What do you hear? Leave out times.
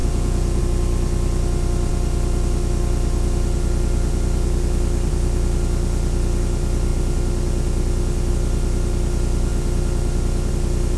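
Steady low machinery hum with a few faint steady tones above it and some hiss: the running noise of a deep-sea submersible on its dive recording.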